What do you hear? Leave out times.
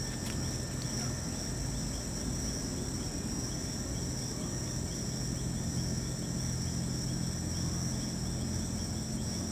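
Night insects chirping in a steady, high-pitched chorus, over a steady low hum.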